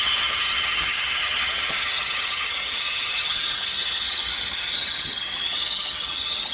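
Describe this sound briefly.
Atlas HO-scale AEM-7 model electric locomotive with DCC sound running on the track.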